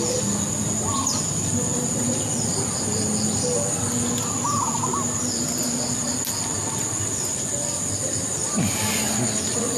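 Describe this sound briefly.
Insects trilling steadily at a high pitch.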